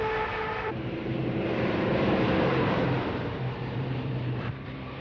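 Truck with a drawbar trailer driving by: engine and tyre noise swell to a peak about two seconds in and then ease off. The sound changes abruptly about half a second in and again near the end.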